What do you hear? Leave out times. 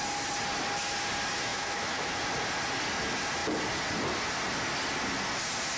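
Sawmill machinery running.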